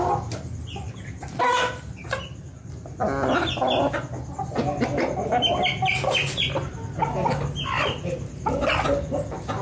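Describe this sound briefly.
A flock of chickens, including an ayam ketawa (laughing chicken) rooster, clucking in many short calls while feeding.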